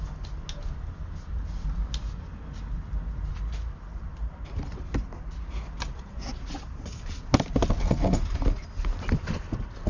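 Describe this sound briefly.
Handling noise from a camera on a stand being picked up and carried.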